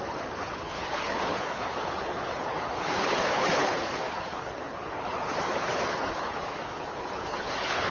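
Sea surf washing in on a beach, with wind rushing on the microphone; the wash swells louder about two and a half to three and a half seconds in, then eases.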